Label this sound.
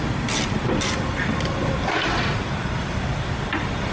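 ratchet wrench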